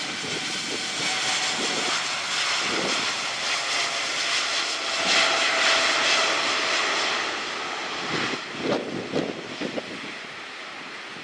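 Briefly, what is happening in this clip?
Boeing 787-8's Rolls-Royce Trent 1000 turbofans at takeoff thrust as the airliner makes its takeoff roll.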